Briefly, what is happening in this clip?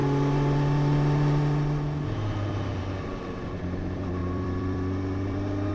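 Suzuki GSX-S 1000 GT inline-four through a Yoshimura R77S slip-on exhaust, heard from the riding motorcycle.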